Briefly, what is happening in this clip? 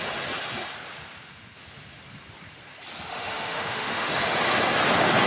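Ocean waves washing in, in two swells.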